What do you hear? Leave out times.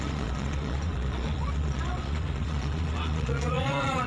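Bus engine running steadily, heard from inside the cab.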